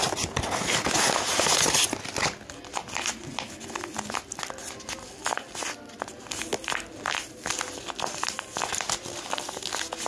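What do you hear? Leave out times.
Tape-wrapped paper squishy crinkling and crackling as fingers squeeze and crumple it, in irregular runs of crackles.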